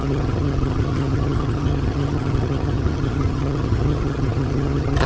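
Brand-new Suzuki 200 four-stroke outboard idling steadily at about 700 rpm in forward gear on flushing muffs, at its very first start-up. A brief click comes near the end.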